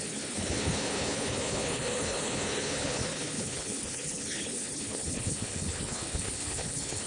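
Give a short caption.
Electric pressure washer with a rotating tip blasting water onto a flounder, scaling it: a loud, steady hiss of spray over a constant hum from the machine.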